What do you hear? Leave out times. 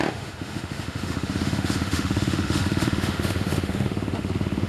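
Four-wheeler ATV engine running hard and revving as it spins its wheels through deep mud, with mud and water spraying.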